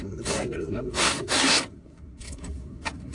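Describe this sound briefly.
Hand tools working on a nut on the truck's battery bracket.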